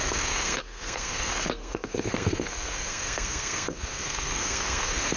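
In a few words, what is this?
knife on wood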